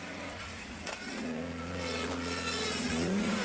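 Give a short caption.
Off-road 4x4 engines revving hard in repeated surges, the pitch climbing and falling.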